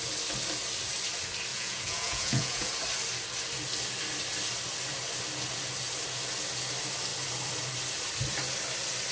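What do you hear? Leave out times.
Water running steadily from a kitchen tap into a sink, with a few scattered knocks and clinks of dishes or utensils.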